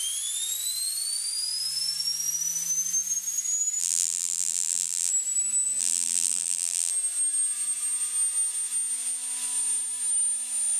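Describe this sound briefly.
Wolf Gang model steam turbine spinning up on steam.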